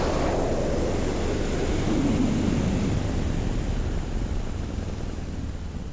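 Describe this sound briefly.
Air rushing over the microphone as a paramotor glides in to land with its engine off.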